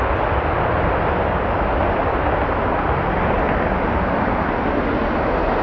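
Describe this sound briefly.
Panavia Tornado's twin RB199 turbofan jet engines running loud and steady, a deep, even noise with no let-up.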